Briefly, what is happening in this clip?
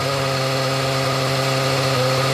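2007 McLaren-Mercedes Formula One car's 2.4-litre V8 idling steadily, heard through the onboard camera while the car sits stopped in the tyre barrier after crashing, the engine still running.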